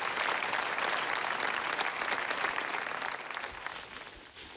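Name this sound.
crowd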